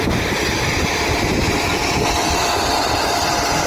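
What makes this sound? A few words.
engine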